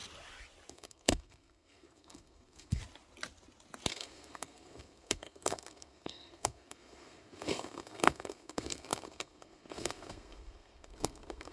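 Dry forest litter crackling and rustling as it is disturbed, with irregular sharp snaps of twigs and needles, some much louder than others.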